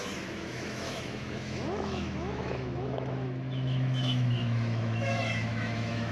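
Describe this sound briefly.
A procession of motorcycles riding past, their engines running, with the pitch swinging up and down again and again as riders rev.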